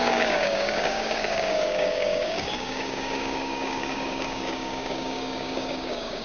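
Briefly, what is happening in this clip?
Electric motor and propeller of a Multiplex Mentor RC model plane taxiing. The whine rises and falls with the throttle.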